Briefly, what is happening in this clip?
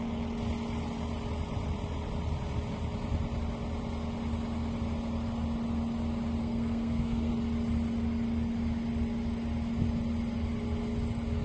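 Mobile crane's engine running at a steady hum while lifting a load, with gusts of wind buffeting the microphone now and then.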